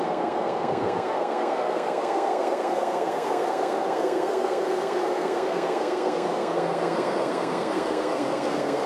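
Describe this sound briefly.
Keihan 8000 series limited express electric train running through an underground station at speed without stopping: a loud, steady running noise of wheels on rails and rushing air.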